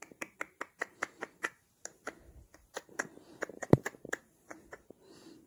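A small dog chewing and smacking its lips after a treat: a fast, irregular run of sharp clicks that thins out near the end, the loudest about four seconds in.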